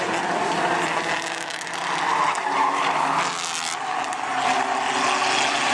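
Several compact race cars' engines running hard together through a turn. About two seconds in, tyres squeal and skid as one car slides wide in the corner.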